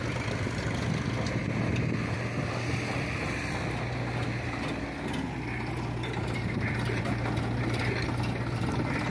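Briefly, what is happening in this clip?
Diesel engines of a Sonalika tractor and a hydraulic excavator running steadily at a low hum.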